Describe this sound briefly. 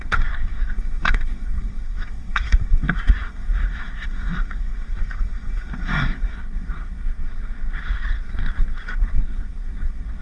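Wind rumbling on the microphone, with skis and poles crunching and scraping in snow and several sharp clicks as a skier shuffles along a snowy ridge.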